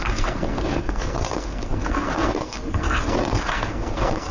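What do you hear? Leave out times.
Shaved ice being bitten and chewed: a rapid, continuous run of crisp crunches, picked up close by a clip-on microphone.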